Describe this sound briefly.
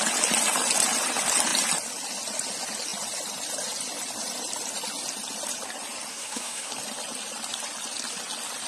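Small rocky stream trickling steadily.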